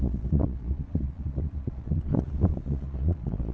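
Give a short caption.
Thunder from a storm: wind buffets the phone microphone throughout.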